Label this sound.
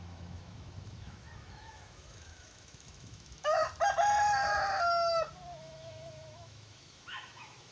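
rooster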